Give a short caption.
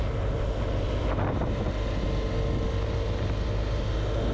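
BMW R 1200 GS boxer-twin engine running while riding, with wind rushing over the microphone.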